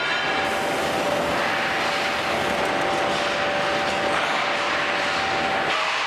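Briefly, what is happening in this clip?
Steady machine noise of a CNC angle punching line running.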